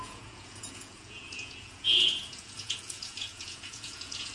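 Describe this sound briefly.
Green chillies sizzling and crackling in hot oil with asafoetida in an aluminium pot over a gas burner.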